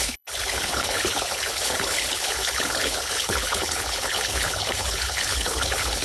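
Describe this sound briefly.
Water trickling and pouring steadily, with three short silent breaks.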